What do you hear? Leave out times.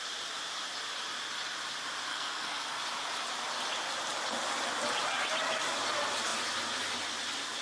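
Outdoor ambience.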